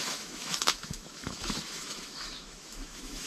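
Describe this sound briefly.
Footsteps pushing through bush undergrowth, leaves and ferns brushing and rustling.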